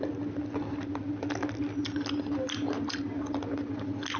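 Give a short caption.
Close-up eating sounds of mutton curry with rice and dal eaten by hand: chewing and biting into pieces of mutton on the bone, with crunches and fingers mixing rice on a steel plate. A steady low hum runs underneath.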